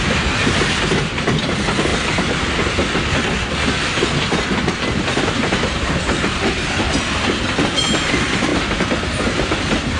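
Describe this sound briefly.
Freight train's boxcars rolling past close by, steel wheels clattering over the rail joints in a steady stream. A couple of brief high-pitched squeals sound late on.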